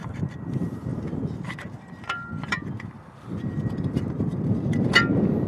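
Metal jig clinking against the extruded arm of a DeWalt compact miter saw stand as it is fitted into place: a few short clinks with a brief ringing tone, the sharpest near the end, over a steady low rustle.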